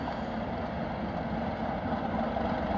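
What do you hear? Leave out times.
Two Class 37 diesel locomotives working together, their English Electric V12 diesel engines running steadily as the pair moves slowly, propelling a flask wagon.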